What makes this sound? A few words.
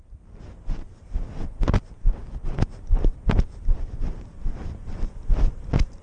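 camera mount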